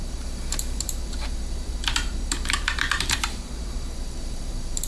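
Typing on a computer keyboard: a few scattered keystrokes about a second in, then a quick run of about ten keys around the middle, and a single click near the end.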